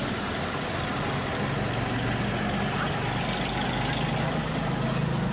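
Engines of vintage tractors running at a slow, steady pace as a line of them drives past, the low engine note growing stronger in the second half.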